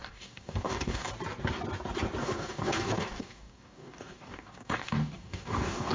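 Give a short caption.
Hands handling packaging and a plastic RC buggy: irregular rustling and scraping broken by a string of sharp knocks and thunks, with short pauses between bursts.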